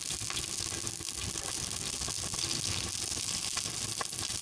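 Meat sizzling on a hot griddle pan, an even crackle with many scattered sharp pops of spitting fat.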